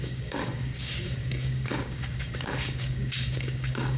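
Pickleball paddles hitting the plastic ball in a net rally of soft shots: five sharp pops, the last four about two-thirds of a second apart.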